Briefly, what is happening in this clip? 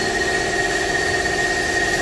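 Steady mechanical hum of an engine running at idle.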